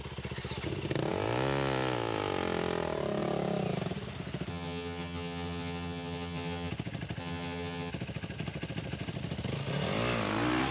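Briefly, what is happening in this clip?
Sport quad's engine running hard, revved up and down several times in bursts as it climbs a muddy creek bed.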